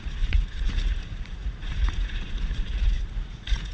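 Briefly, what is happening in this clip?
Mountain bike rolling fast down a loose gravel trail: wind buffeting the camera microphone and tyres grinding over stones, with frequent sharp clattering knocks from the bike and rocks.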